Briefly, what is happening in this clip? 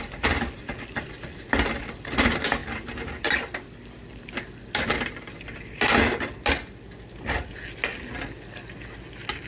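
Metal spoon clinking and scraping against a frying pan as meat is stirred, over a faint frying sizzle.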